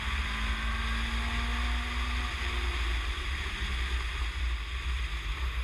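Wind buffeting the microphone of an open-cockpit Ginetta G20 race car at speed, with the car's engine note faint underneath. The engine pitch rises slowly, then drops away about two and a half seconds in.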